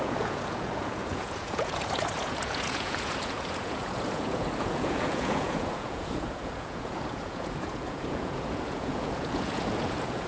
老梅海岸, Shimen Dist., New Taipei City - The sound of the waves
New Taipei City, Taiwan, 25 June